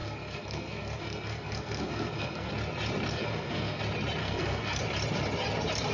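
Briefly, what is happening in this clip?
Mahindra 585 DI tractor's diesel engine running under load while pulling a fully loaded trolley, growing louder as the tractor approaches.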